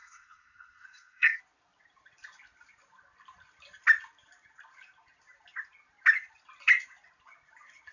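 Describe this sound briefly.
Yellow-vented bulbul giving short, sharp call notes, five loud ones at irregular intervals, with faint softer notes between.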